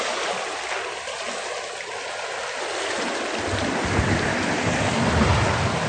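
Fast-flowing river floodwater rushing and swirling around bridge piers, a steady noisy wash, with a low rumble joining about halfway through.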